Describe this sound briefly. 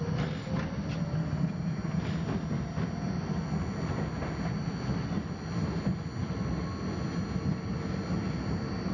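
R42 subway train accelerating out of a station, heard from inside the lead car.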